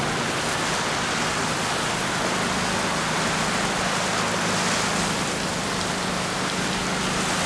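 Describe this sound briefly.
Steady rush of rough surf and wind, with the low, even drone of boat engines running underneath.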